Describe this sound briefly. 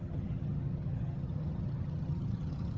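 Steady low engine rumble, unchanging throughout.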